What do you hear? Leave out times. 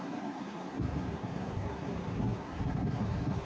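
Steady background hum and hiss, like a running fan, with irregular low rumbles and thumps scattered throughout.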